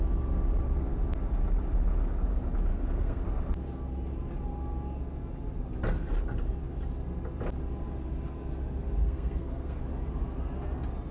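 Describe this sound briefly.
Cat 305E2 mini excavator's diesel engine and hydraulics working, heard from inside the cab.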